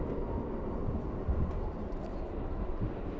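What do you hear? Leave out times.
Inside a Bombardier R62A subway car under way in a tunnel: a steady roar of wheels on rails, with a faint whine that shifts in pitch and a few sharp knocks.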